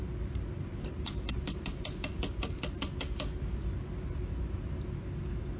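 Opened lathe toggle switch housing being tapped to knock packed sawdust out of it: a quick run of about a dozen sharp taps, roughly five a second, lasting about two seconds. A low steady hum runs underneath.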